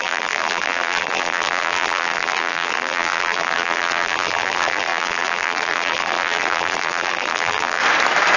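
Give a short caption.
Audience applauding steadily: sustained hand clapping from a hall full of people after a speech ends.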